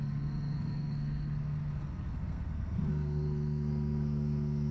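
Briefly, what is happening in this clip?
Diesel engine of a 2008 Kenworth W900L semi truck running at highway speed, heard from inside the cab.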